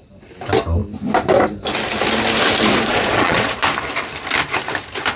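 Plastic wrapping crinkling and rustling in the hands, with several sharp crackles, for about three and a half seconds from about one and a half seconds in.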